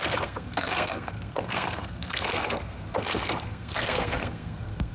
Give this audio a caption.
Sound effects > Natural elements and explosions
Walking in water
Splish sploosh water sound :D